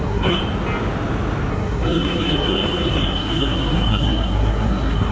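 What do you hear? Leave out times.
Road traffic running.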